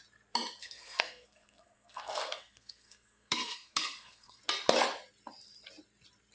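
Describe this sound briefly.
A steel spoon stirring raw chicken pieces into frying onions in a pan.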